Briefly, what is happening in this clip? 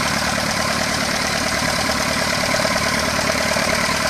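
Piston engine and propeller of a single-engine Cessna light aircraft running at low taxiing power, a steady drone.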